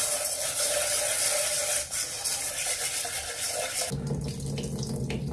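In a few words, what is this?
kitchen tap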